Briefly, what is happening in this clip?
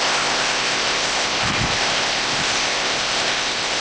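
Heavy downpour of rain, a steady, even hiss of rain falling on the garden, paving and pool.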